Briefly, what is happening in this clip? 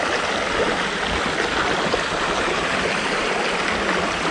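Shallow, clear trout stream running over a gravel riffle: a steady rushing of water that stays even throughout.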